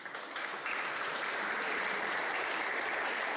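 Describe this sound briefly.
Audience applauding.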